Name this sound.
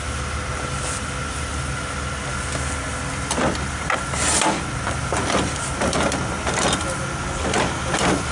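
lowering device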